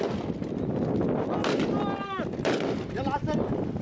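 Three sharp gunshots about a second apart, fired during a live-fire obstacle drill, over a steady rumble of outdoor noise.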